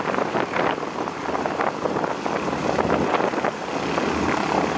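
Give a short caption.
Piston engines of vintage warplanes (a C-47, a T-6 Texan, a P-51 Mustang) running at taxi power, propellers turning.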